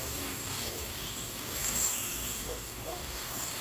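Slot cars' small electric motors whining as they race around the track, several overlapping whines rising and falling in pitch as cars pass and brake into the turns.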